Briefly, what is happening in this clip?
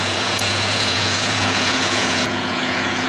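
Heavy tractor diesel engines working under load in the field.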